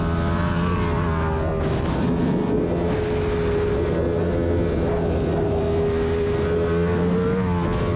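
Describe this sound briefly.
Ducati Panigale V4 R superbike's V4 engine at racing speed, heard from on board with wind rush.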